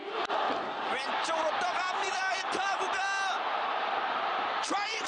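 Baseball stadium crowd noise under a TV commentator's voice, fading in from silence, with a single sharp crack near the start.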